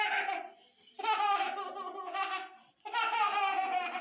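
A young child laughing in three long bursts of high-pitched laughter.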